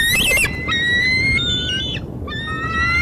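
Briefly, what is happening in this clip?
Bald eagle calling.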